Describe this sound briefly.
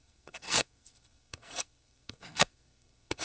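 Close-miked ASMR trigger sounds.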